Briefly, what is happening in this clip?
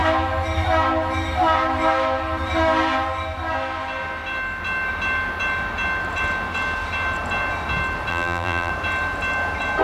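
Diesel locomotive horn sounding a string of long blasts for a grade crossing as the train approaches.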